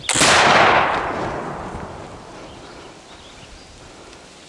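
Flintlock muzzleloading rifle firing one shot: a short crack, then the main blast a split second later, fading away over about two seconds.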